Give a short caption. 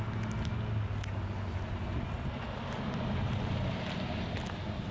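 A motor vehicle engine running with a low, steady rumble whose pitch shifts slowly up and down, with scattered light clicks over it.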